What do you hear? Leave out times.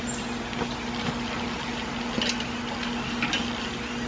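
Barbecue-glazed squirrel pieces sizzling on a charcoal grill grate, a steady hiss, with a few light clicks as the pieces are turned over. A steady low hum runs underneath.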